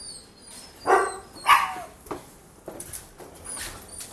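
Malinois dogs in kennel cages barking: two short barks a little over a second in, a softer one after, and faint high whines.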